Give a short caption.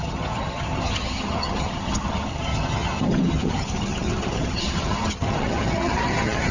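Heavily loaded Ashok Leyland lorry's diesel engine labouring as it climbs slowly past, with a few short air-brake hisses. It gets louder as the truck comes close.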